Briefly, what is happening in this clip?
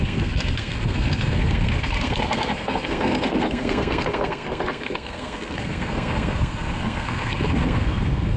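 Wind buffeting the camera microphone over the rattle and tyre noise of a Sonder Signal Ti hardtail mountain bike running fast down a rough gravel trail, with many sharp clicks and knocks from the bike over the bumps.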